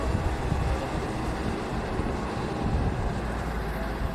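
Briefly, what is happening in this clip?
Wind rumbling on the microphone over the steady running of a distant diesel engine from a Trường Giang 8-tonne four-wheel-drive dump truck.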